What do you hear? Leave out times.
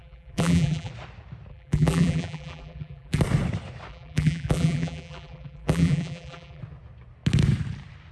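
TAKO Silver & Gold 500-gram, 20-shot multishot fireworks cake firing its aerial shells one after another.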